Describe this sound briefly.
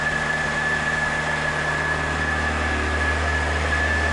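Honda CBR600F4i's inline-four engine idling steadily.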